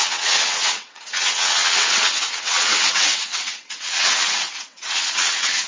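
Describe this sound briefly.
Baking parchment crinkling and rustling as it is pulled and folded back from a baked loaf. It comes in four long stretches with brief pauses between them.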